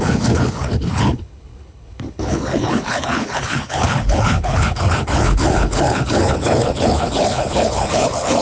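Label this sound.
pen on paper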